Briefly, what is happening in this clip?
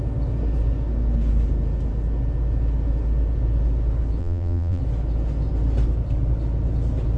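Cabin sound of a TransJakarta double-decker bus on the move: a steady low rumble of engine and road, with a few faint clicks.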